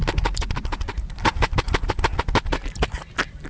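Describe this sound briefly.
Close-miked chewing of Oreo O's chocolate cereal softened in milk.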